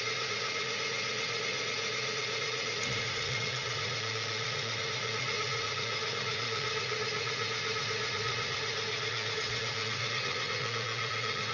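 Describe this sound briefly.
Milling machine spindle motor running steadily while an end mill cuts into an aluminium heat-sink block.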